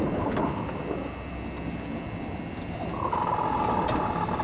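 Roosting chickens' sleepy night sounds, called snoring: a soft rustling with a few clicks, then about three seconds in one hen gives a drawn-out, steady call that holds one pitch to the end.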